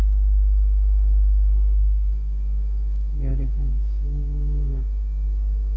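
Loud, steady low electrical hum (mains hum) on the recording, with a ladder of faint steady higher tones above it. About halfway through, a voice speaks briefly and indistinctly.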